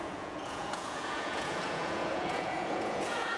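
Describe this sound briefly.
Echoing hubbub of a busy badminton hall.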